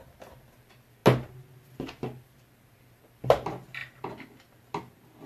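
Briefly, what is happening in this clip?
Irregular knocks and clicks of a serving tray being assembled by hand on a tabletop: the printed panel is slid into its frame and the side pieces are fitted on.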